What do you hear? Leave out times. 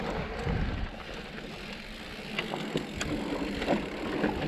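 Specialized Turbo Levo e-mountain bike riding over a trail: tyre rolling noise and rattles with wind rumbling on the microphone.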